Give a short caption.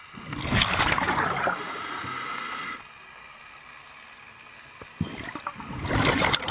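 A scuba diver breathing through a regulator underwater, heard from a camera near the diver's head.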